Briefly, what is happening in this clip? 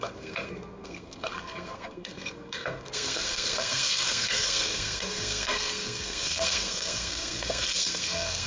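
Diced onion and garlic sautéing in oil in an enameled pot, stirred with a wooden spatula.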